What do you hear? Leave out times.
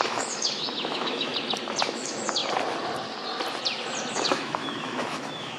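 Woodland birds singing and calling, a run of quick high chirps and down-slurred notes, over footsteps rustling through dry fallen leaves.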